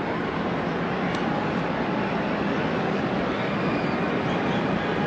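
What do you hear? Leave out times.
Large stadium crowd making a steady din of voices and cheering.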